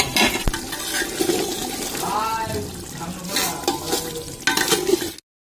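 Metal ladle stirring chicken curry in an aluminium pot, scraping through the thick gravy with several sharp clinks against the pot's side. The sound cuts off suddenly about five seconds in.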